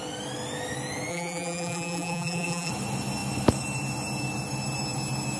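Candy front-loading washing machine on its final spin, set to 1600 rpm: the motor's whine rises in pitch as the drum speeds up, then holds steady from about halfway, over a low hum. A single sharp click a little past halfway.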